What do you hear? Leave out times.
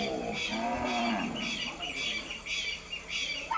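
Flock of domestic ducks quacking.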